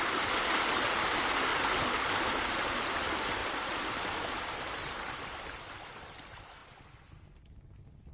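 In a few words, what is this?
water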